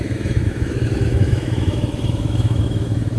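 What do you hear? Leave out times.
A motor vehicle engine running steadily.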